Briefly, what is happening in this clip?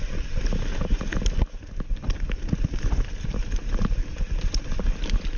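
Mountain bike rolling fast down rocky dirt singletrack: a constant clatter of tyres striking stones and roots, with the bike rattling over the rough ground, heard close up through the rider's own camera microphone.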